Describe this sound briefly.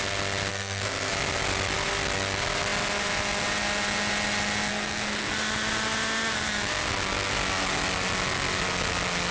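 Formula F1600 race car's engine heard from on board at racing speed, revving hard, its pitch climbing and dropping back several times with gear changes and lifts for corners, over steady wind and road noise.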